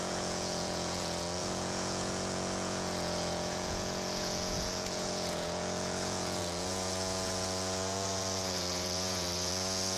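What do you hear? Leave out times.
Gas-powered string trimmer running at full throttle, its line cutting grass along a concrete edge.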